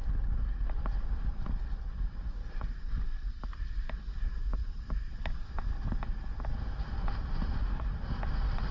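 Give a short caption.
Wind buffeting the microphone of a mountain-bike-mounted camera over the low rumble of the tyres rolling down a dirt trail, with frequent knocks and rattles from the bike over bumps.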